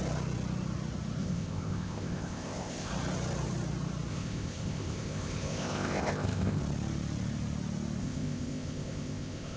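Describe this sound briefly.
Road traffic: motor vehicles passing one after another, each swelling and fading as it goes by, over a continuous low engine hum. An engine's pitch falls in steps as one vehicle passes early on.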